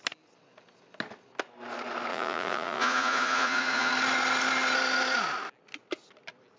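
Countertop blender blending a chili sauce with pickled jalapeños. It starts with a few plastic clicks as the jar and lid are fitted. The motor then runs loudly and steadily for about four seconds, steps up in speed a little over a second after starting, and winds down in pitch as it is switched off, followed by a couple more clicks from the lid.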